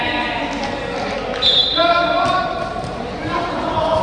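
Footballs being kicked and dribbled on artificial turf, with short thuds echoing in a large indoor hall, under several young voices calling out. A brief high shrill note sounds about halfway through.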